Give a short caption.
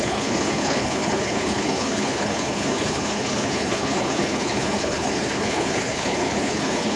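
Steady drone of running machinery with a constant low hum and a few faint higher tones, unchanging throughout.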